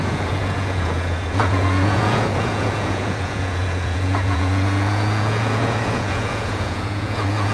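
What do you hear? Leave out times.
Honda CBR600F3 sport bike's inline-four engine from the rider's seat.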